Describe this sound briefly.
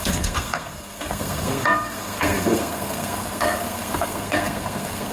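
Wooden spoon stirring penne through a tomato sauce in a frying pan: a steady sizzle from the sauce, loosened with pasta cooking water, with irregular sharp knocks and scrapes of the spoon against the pan.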